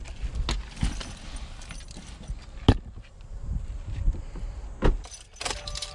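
A camera bag and tripod being handled and set onto a car's back seat: keys jangling, rustling and clattering, with two sharp thumps about two and a half and four and a half seconds in.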